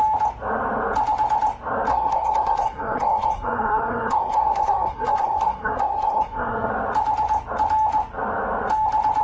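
Morse code (CW) being sent by hand on a telegraph key: a steady beep keyed into short and long elements, dots and dashes, with clicks from the key that come and go with the tone. It stops sharply just before the end.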